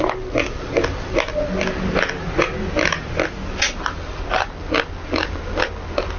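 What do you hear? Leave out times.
Raw, uncooked basmati rice grains being chewed close to the microphone.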